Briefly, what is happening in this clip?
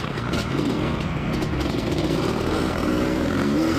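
Dirt bike's 1996 Honda CR500 two-stroke single-cylinder engine running under load while ridden, its pitch rising and falling as the throttle is worked.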